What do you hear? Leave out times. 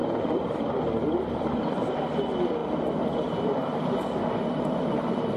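Formation of four Polish-built military helicopters flying overhead, a loud, steady noise of rotors and turbine engines.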